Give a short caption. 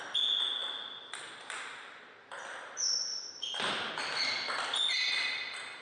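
Table tennis rallies: the plastic ball clicking back and forth off paddles and the table in quick strikes, each with a short ringing ping.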